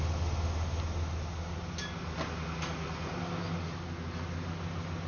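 1983 Buick Electra Estate wagon's 5.0-litre V8 running steadily at idle, with a few sharp clicks in the middle and near the end.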